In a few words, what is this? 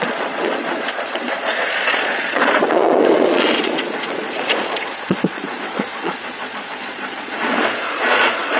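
car engine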